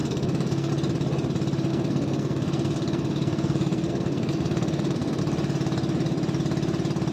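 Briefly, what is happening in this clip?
Small outrigger fishing boat's engine running steadily at an even speed with the boat under way, a constant hum with no change in pitch.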